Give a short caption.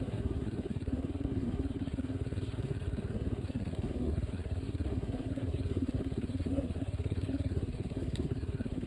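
Enduro dirt bike engine heard close from the bike-mounted camera, being ridden along a rocky trail.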